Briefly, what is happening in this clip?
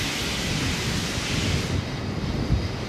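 Narrow-gauge steam train, 2-6-2T locomotive Lyd hauling coaches, moving off and passing close.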